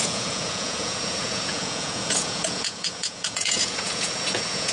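Propane camp stove burner hissing steadily under a pot of water. About two and a half seconds in comes a quick run of sharp clinks and knocks, with one more near the end, as a metal cup and a coffee container are handled.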